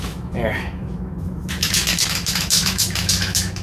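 Aerosol can of primer being shaken, its mixing ball rattling in quick clicks that start a little under two seconds in.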